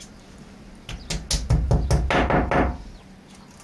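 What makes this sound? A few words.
wall plug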